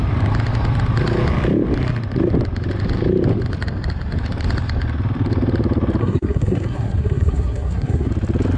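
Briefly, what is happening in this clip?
Motorcycle engine running at low speed on a snowy gravel track.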